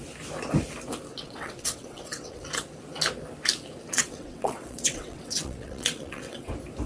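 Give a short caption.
Close-miked chewing and wet mouth sounds of a person eating rice with egg curry by hand, with many small clicks and smacks and fingers working the rice on the plate.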